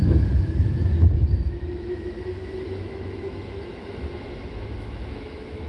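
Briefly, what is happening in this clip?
Seibu 6000 series electric train's Hitachi GTO-VVVF inverter and traction motors accelerating.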